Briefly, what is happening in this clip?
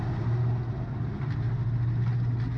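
Bradley Fighting Vehicle's 25 mm turret cannon firing.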